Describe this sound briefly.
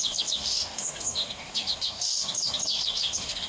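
Songbirds singing in spring woodland: phrases of rapid, high-pitched twittering and trills, with short pauses between them.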